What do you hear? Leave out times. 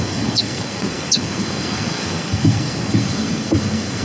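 Three brief, high, downward-sliding chirps from a small bird, over a steady low rumble of open-field ambience.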